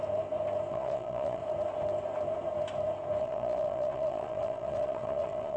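Hotpoint WM22A Aquarius 1000 front-loading washing machine running its wash, the drum turning fast. The motor gives a steady, high whine over a low hum, with water and laundry sloshing in the drum.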